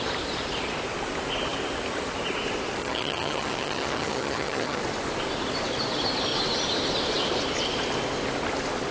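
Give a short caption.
Steady rush of running water, like a stream, with birds chirping on and off over it.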